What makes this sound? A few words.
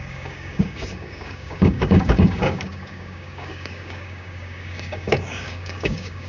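knocks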